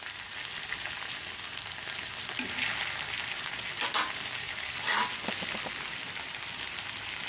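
Sliced onions and green chilli paste sizzling in hot oil in a black wok, with a spatula stirring and scraping against the pan a few times.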